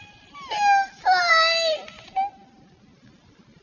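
A high-pitched wailing voice: a run of drawn-out cries that slide up and down in pitch, ending about two and a half seconds in.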